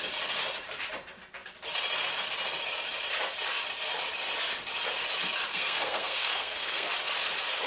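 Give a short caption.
Overhead chain hoist lifting an engine out of a car's engine bay: a few short clanks.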